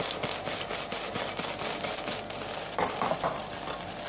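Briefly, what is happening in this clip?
Oil sizzling and crackling faintly under a chickpea-and-cabbage pancake frying in a pan, with a couple of light knocks.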